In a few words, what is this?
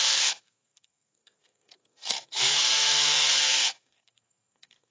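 cordless ratchet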